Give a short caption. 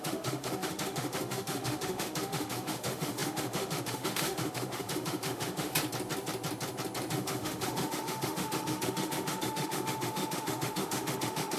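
CNY portable computerized embroidery machine stitching a design.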